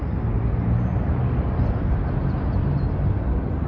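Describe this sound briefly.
Outdoor ambience: a steady low rumble, like wind or distant traffic.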